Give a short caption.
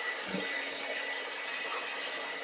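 Hand-held hair dryer running steadily, blowing air over a damp wooden gun stock to dry it and raise the grain.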